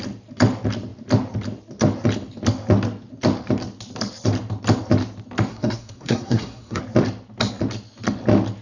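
A Parker hydraulic hand pump being worked by its lever, a run of sharp clicks about two to three a second, driving the KarryKrimp hose crimper's top cover down toward its plate before the crimp.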